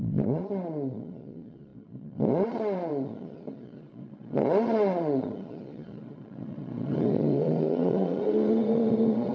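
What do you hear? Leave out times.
Triumph Tiger 1050's three-cylinder engine through a Lextek MP4 aftermarket silencer, free-revving.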